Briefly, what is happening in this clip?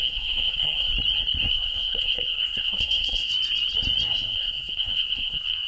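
A dense chorus of frogs calling, one unbroken high-pitched trilling.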